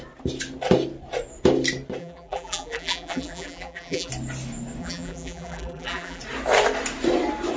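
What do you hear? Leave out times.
Close-miked eating sounds of someone eating rice and curry by hand: wet chewing and lip smacking with many sharp clicks throughout, and fingers squishing food on the plate.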